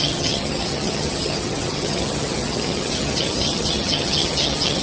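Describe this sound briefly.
Wildlife ambience.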